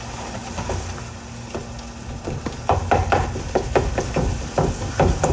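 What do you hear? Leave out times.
Frozen green peas poured from a plastic bag rattle into a bowl of frozen vegetables in bursts of rapid clicking, with the bag crinkling.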